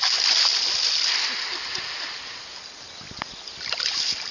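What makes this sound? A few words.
fish splash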